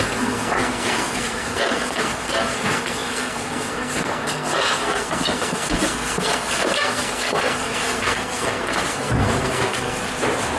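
Bakery work clatter: irregular knocks and clicks of things being handled, with a dull thud near the end, over a faint steady hum.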